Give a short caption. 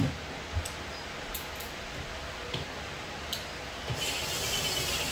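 Cordless drill and screws clicking and tapping against a pendant light's metal ceiling canopy while the canopy is fastened.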